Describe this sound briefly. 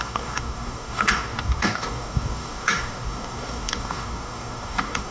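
Sharp clicks and light taps of a scooter front wheel guard and its screw being jiggled against the front fork to line up the screw hole.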